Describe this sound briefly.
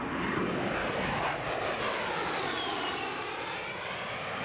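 Twin General Electric TF34 turbofan engines of a US Air Force A-10 Thunderbolt II on a low pass.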